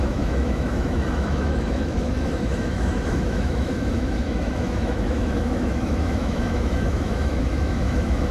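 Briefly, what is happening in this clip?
Freight train boxcars rolling past at a grade crossing: a steady, unbroken rumble of steel wheels on the rails, heaviest in the low end.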